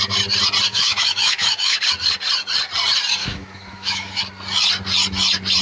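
Fine-tooth flat file rasping back and forth across the cast-iron deck of a Chevy 3.1 litre V6 engine block, in quick strokes about five a second with a short break about halfway through. The file is truing the head-gasket surface, catching and taking down the high spots.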